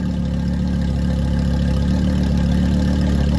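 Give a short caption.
Lamborghini Gallardo Superleggera V10 through a Larini aftermarket exhaust.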